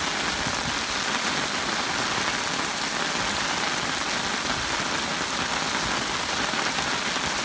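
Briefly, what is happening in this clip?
Steady rain falling, an even hiss of many drops.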